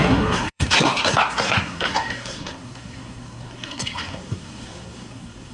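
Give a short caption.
Dog lapping water from a stainless steel bowl.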